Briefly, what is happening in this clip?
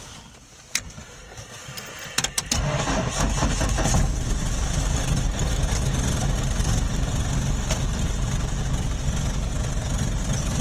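Light floatplane's piston engine starting.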